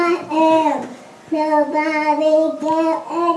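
A young girl singing, holding long notes, with short breaks between phrases.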